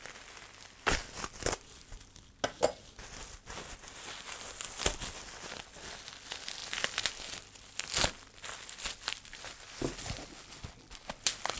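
Bubble wrap and plastic film crinkling and rustling as a package is unwrapped by hand, with irregular sharp crackles.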